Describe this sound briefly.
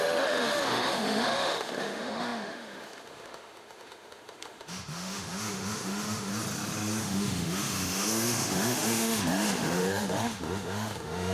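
Enduro dirt bike engines revving hard under load on a steep, loose forest climb, the pitch rising and falling with the throttle.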